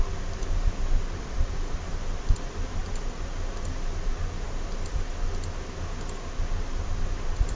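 Computer mouse button clicking about eight times, each a soft, short tick and several as quick press-and-release pairs, over a steady low hum.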